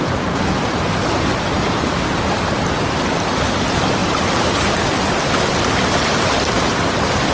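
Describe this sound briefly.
Small stream flowing: a steady, even rush of water with no breaks.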